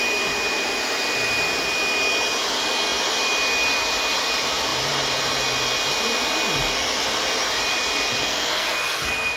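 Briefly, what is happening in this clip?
Steady rushing of a motor-driven blower, with a thin high whine held at one pitch.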